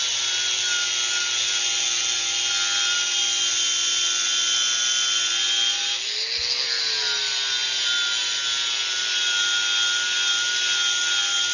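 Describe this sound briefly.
Angle grinder with a flap disc sharpening the cutting edge of a steel lawn mower blade held in a vise: a steady motor whine with the hiss of the disc on the steel.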